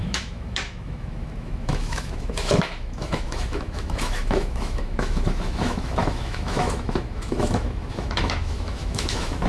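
Scattered clicks, taps and knocks of an electric drill and metal drill-stand parts being handled and set down on a tabletop, over a steady low hum.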